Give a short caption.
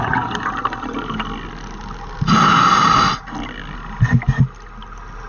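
Scuba diver breathing through a regulator underwater.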